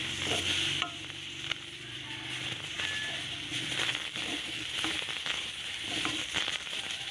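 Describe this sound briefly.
Green chilies, shallots and garlic cloves dry-roasting and sizzling in a wok, stirred with a wooden spatula that scrapes and knocks on the pan throughout.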